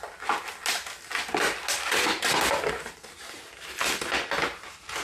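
Gift-wrapping paper crinkling and tearing as a small wrapped package is opened by hand, in irregular rustles that are loudest about two to two and a half seconds in.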